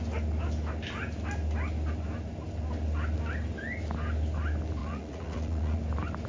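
Newborn Jindo puppies, about a week old, squeaking and whimpering. Many short, high, rising squeaks overlap from several pups at once, over a low hum that swells and fades about every second and a half.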